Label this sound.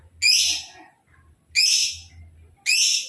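lovebird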